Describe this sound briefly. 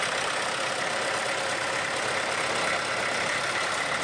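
Case 4.9 L four-cylinder diesel engine of a 1968 Case 830 tractor running steadily.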